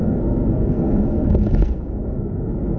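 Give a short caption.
Steady low road and tyre rumble inside a moving Hyundai Kona Hybrid.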